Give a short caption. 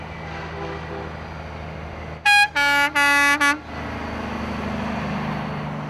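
Semi-truck tractors driving past in a convoy, their diesel engines running, with air horns blown several times.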